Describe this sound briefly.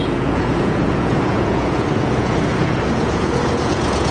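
Heavy road traffic: diesel container lorries and motorbikes passing close by with engines running, and short horn toots.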